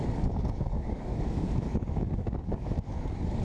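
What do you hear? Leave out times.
Wind buffeting a helmet-mounted camera's microphone as a skydiver descends under a parachute: a steady, loud rumble that rises and falls in gusts.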